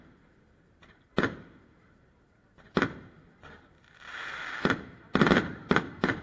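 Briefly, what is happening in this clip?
Aerial firework shells bursting.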